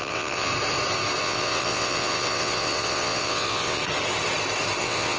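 Hot air rework station blowing a steady hiss of hot air from its handpiece nozzle, heating a laptop motherboard to desolder the BIOS EEPROM chip. A faint tick comes about two-thirds of the way through.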